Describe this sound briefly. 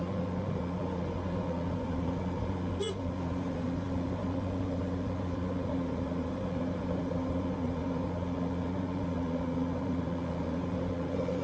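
Bobcat skid-steer loader's engine running steadily, heard from inside the cab.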